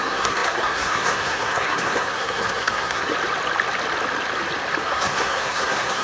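Steady rush of a flowing creek, with a few faint crunches and rustles of snow as a freshly trapped mink is rubbed dry in it.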